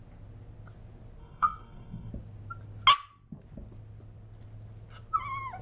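Jack Russell puppy barking at its own reflection in a mirror: a short yip about a second in, a loud sharp bark about two and a half seconds in, and a longer yelp that falls in pitch near the end.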